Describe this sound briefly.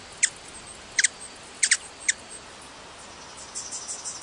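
Bird chirps.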